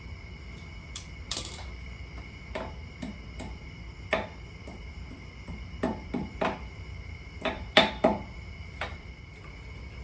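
Sharp metallic clinks and knocks of hand tools working at a truck's front wheel hub: scattered single strikes, then quick clusters, the loudest about eight seconds in. Crickets trill steadily behind.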